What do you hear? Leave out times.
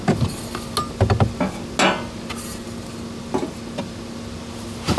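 Irregular clinks, taps and knocks of camp cookware and utensils being handled, over a faint steady hum.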